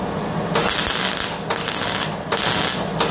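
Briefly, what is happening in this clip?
MIG welder stitching sheet-steel body panel.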